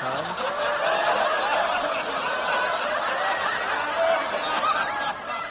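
A group of people laughing and chuckling together, many voices overlapping, dying away near the end.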